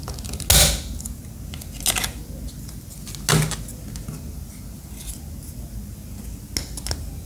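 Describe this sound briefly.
Hard plastic parts of a handheld mini spray fan being handled and pried apart: scattered clicks, knocks and short rustles.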